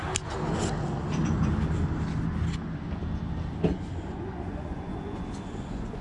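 Clothes hangers clicking and scraping as they are pushed along a clothes rack, with a few sharp clacks, over a steady low rumble.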